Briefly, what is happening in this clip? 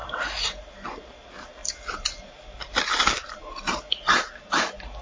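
Crisp crunching bites and chewing of a coated whole cucumber.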